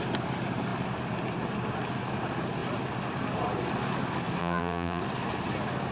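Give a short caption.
Steady wind noise on the microphone over a constant low hum.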